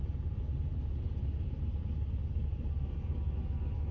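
Freight train of autorack cars rolling steadily past a grade crossing, a continuous low rumble heard from inside a car. Faint steady high tones come in about three seconds in.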